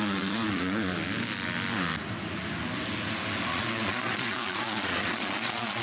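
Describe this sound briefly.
Many motocross bike engines running at once.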